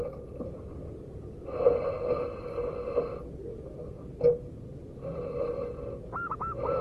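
Zebra doves cooing in bouts of low, steady notes with short pauses between. Near the end comes a quick run of higher dipping notes, and a single click sounds about halfway.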